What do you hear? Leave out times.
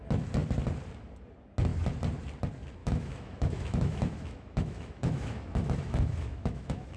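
Vedikettu fireworks display.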